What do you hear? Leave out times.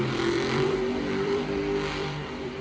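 Monster truck's supercharged V8 engine revving hard in repeated rising-and-falling bursts.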